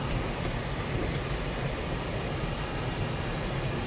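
Steady road noise of a car being driven, with engine and tyre hum heard from inside the cabin.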